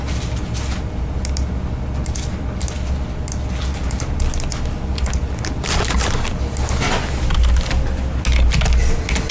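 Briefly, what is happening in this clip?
Typing on a computer keyboard.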